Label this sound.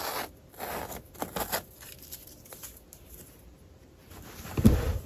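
masking tape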